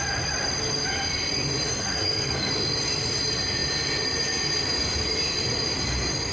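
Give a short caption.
New York City subway car, an R62 on the 3 express line, heard from inside while it runs through the tunnel with a steady rumble.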